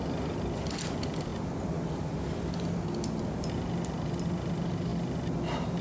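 Low steady mechanical hum with a few light clicks and ticks, the sharpest about half a second in, and a short hiss near the end.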